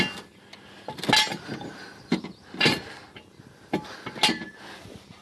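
Steel jack stand being adjusted by hand under a trailer frame: metal clicks and clanks, with three sharp clacks about a second and a half apart and fainter clicks between.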